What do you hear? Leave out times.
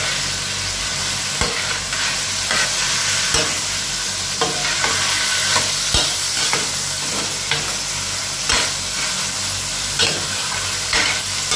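Chicken pieces and sliced red onion sizzling in a stainless steel frying pan, with a steady hiss.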